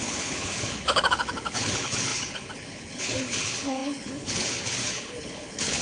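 Pneumatic impact wrench rattling in one short burst of rapid hammering strokes about a second in, over a steady background hiss.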